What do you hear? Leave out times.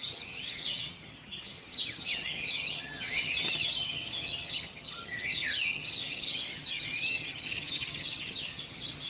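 Dawn chorus: many small birds chirping and twittering densely and without a break, overlapping calls in a high register.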